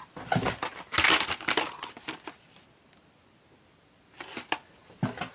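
Soft crinkling and rustling of toy packaging being handled and opened, for about two seconds, then a pause and a few light taps near the end.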